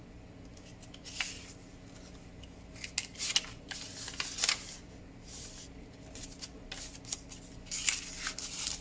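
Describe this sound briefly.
Paper rustling and crinkling in short irregular bursts as a parchment baking-cup envelope is handled and the paper cards and tags inside it are slid out.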